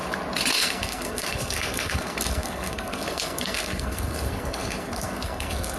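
Small plastic packaging crinkling and clicking as it is handled and opened by hand to free a Beyblade part, with irregular small crackles and a sharper click at the start and again about half a second in.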